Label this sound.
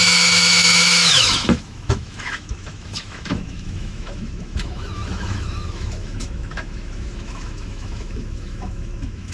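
electric fishing reel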